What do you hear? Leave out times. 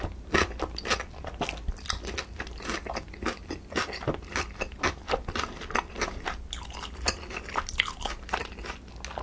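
Close-miked chewing and biting of sauced boneless grilled chicken and pickled radish cubes, with many short, irregular wet clicks from the mouth.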